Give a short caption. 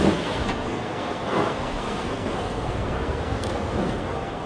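Sea surf washing and breaking over coastal rocks, rising and falling in slow swells, with wind buffeting the microphone.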